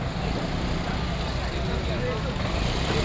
Wenchang St., Banqiao Dist. - Walking in the traditional market
Walking in a small alley, Walking in the traditional market
Binaural recordings
Zoom H4n + Soundman OKM II